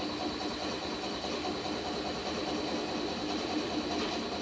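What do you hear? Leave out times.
Lathe spinning a large walnut blank while a bowl coring knife on a long handle is pushed into it, cutting out a core: a steady, loud mix of running machinery, cutting noise and a steady high-pitched whine.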